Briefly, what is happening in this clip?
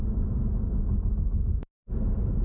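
Steady low rumble of a car being driven, heard from inside the cabin.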